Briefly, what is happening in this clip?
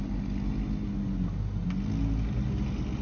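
Audi R8 sports car engine running close by with a deep steady note as the car creeps past.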